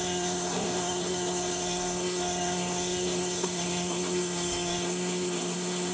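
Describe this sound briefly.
Small 15 cc four-stroke engine of a 1:8 scale model BAT tracked vehicle running at steady high revs.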